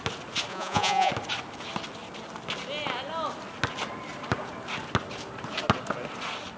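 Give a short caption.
Pickup basketball on a paved outdoor court: many irregular sharp knocks of the ball bouncing and players' running footsteps, with shouts and chatter from the players.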